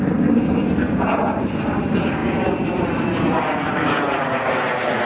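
F-16 fighter jet passing overhead: loud, steady jet-engine noise with a falling sweep in pitch as it flies by.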